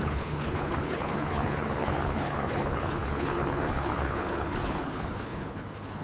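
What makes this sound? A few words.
boat engine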